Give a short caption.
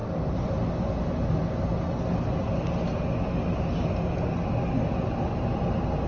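Subway train running, heard from inside the car.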